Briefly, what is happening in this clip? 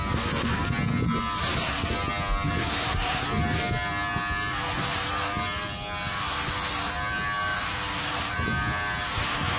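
Electric hair clippers buzzing steadily as they shave hair off a head, the buzz swelling and dipping with each pass through the hair.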